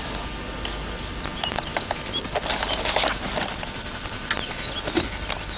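River warbler singing: a steady, rapidly pulsed high-pitched buzz that grows louder about one and a half seconds in. Other birds chirp briefly now and then.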